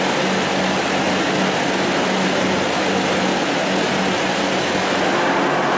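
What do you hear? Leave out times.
South African Railways Class 19D steam locomotive standing in steam, giving a loud, steady rushing hiss of escaping steam.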